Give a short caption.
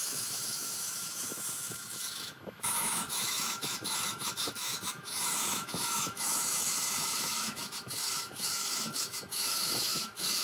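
Wood lathe turning, with a cutting tool working the spinning wood.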